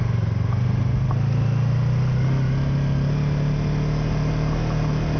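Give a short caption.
Yamaha YZF-R3's parallel-twin engine running at a steady riding speed, under wind noise and a rough low rumble from the gravel road surface.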